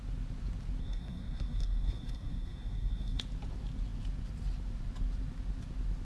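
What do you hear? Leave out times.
Paper craft pieces handled on a cutting mat.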